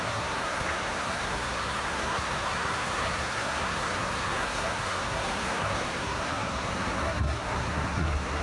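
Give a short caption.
Creek water running over a shallow rocky riffle, a steady rushing noise.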